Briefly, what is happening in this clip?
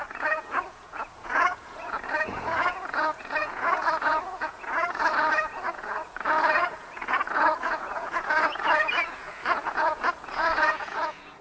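A flock of brent geese calling.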